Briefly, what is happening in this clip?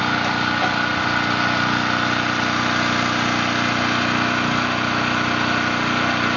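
A portable generator's small engine running with a steady drone.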